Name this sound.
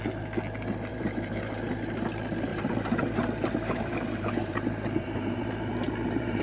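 excavator engine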